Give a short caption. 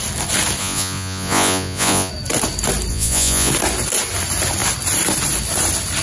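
Plastic wrapping crinkling and crackling as a parcel is unwrapped by hand, in irregular sharp snaps and rustles.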